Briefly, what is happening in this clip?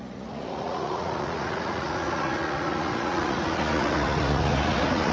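Motor vehicles passing on the adjacent highway.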